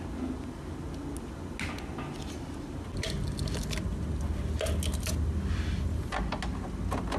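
Sharp plastic clicks and taps as a Mi TV Stick's power adapter and cables are handled and plugged in, one into a wall socket; single clicks come every second or so, the loudest about four and a half seconds in, then a quick run of smaller clicks, over a low steady hum.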